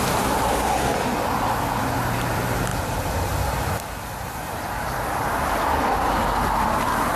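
Small homemade vertical steam engine running on steam from its wood-fired boiler, with a steady hiss of steam that swells and eases. A low hum under it stops abruptly about halfway through.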